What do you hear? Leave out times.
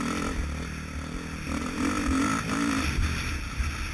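Motocross bike engine revving hard and easing off in repeated surges as the bike is ridden around the track. Rumbling buffeting and occasional sharp knocks and clatter run underneath.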